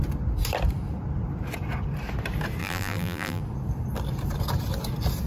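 A cardboard product box and its moulded plastic insert tray being handled: light scraping and sliding, with a few sharp taps.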